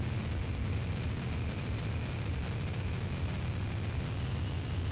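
Loud, steady low rumble with a hiss spread above it, part of an experimental noise soundtrack.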